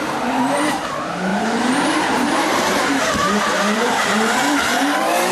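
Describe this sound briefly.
Drift car engines revving hard, the pitch sweeping up and down over and over as the cars slide sideways, with tyres squealing and screeching.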